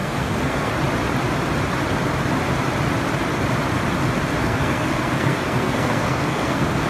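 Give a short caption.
Small mountain creek running over rocks: a steady, even rush of water.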